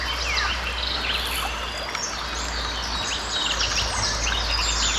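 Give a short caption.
Several birds singing with quick repeated chirps and trills over the steady rush of river water.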